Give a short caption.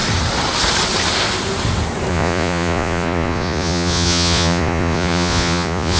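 Skis hissing and scraping on steep snow through a series of turns, the sound swelling with each turn.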